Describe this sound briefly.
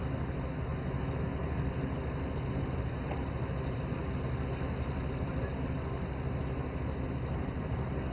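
Fishing boat's engine running steadily, with a constant rush of water spray and sea along the hull.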